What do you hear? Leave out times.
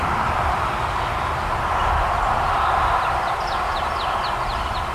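Steady outdoor background hiss and low rumble.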